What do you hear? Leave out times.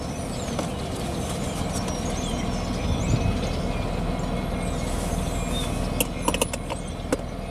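Outdoor trackside ambience.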